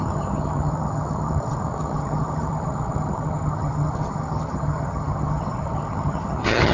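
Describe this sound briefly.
A steady high insect chorus over a faint outdoor background.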